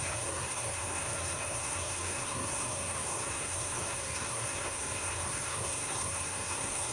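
Electric stand mixer running steadily at a turned-up speed, its paddle beating a thick cream cheese, butter and powdered sugar filling in a steel bowl until it stiffens.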